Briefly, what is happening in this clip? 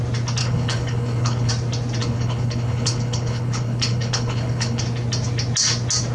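Irregular light clicks and taps of metal parts being handled as an iOptron GEM45 equatorial mount is fitted onto its tripod head.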